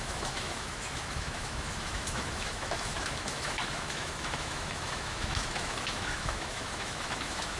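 Hailstorm: rain and hail falling steadily, with scattered sharp clicks of single hailstones striking.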